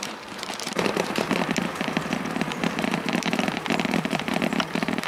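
Bicycle tyres rolling over a rough, gritty path surface: a dense, irregular crackle of small pops from grit and stones under the tyres, starting about a second in.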